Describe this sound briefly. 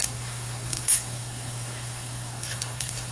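Sharp metallic clicks from a Ruger Vaquero .357 Magnum single-action revolver as snap caps are slid into the chambers through the open loading gate and the cylinder is turned by hand, chamber by chamber. The clicks come singly and in quick little clusters, with gaps between.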